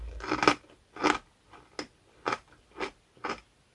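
Crunchy caramel-filled cereal pops being chewed, with a crisp crunch about twice a second.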